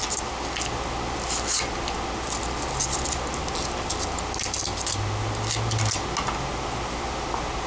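Scattered light clicks and rustles of white foam packing and a clear plastic blister tray being handled as a small circuit-board receiver is pulled out of its foam and set down on cardboard.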